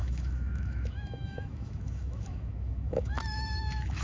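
A stray cat meows twice: a short meow about a second in, then a longer one near the end. The cat is asking for affection.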